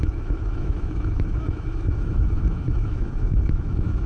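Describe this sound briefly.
Wind rumbling on the camera microphone while walking along a sandy beach with the surf close by, over a faint steady whine.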